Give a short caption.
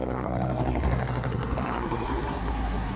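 Helicopter passing by.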